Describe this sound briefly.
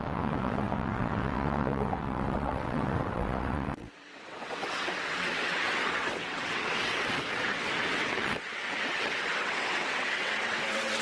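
Steady road traffic noise from cars and trucks on the bridge roadway alongside the sidewalk.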